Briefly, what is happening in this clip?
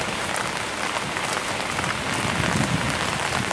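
Steady, even hiss of rain falling, with fine patter throughout.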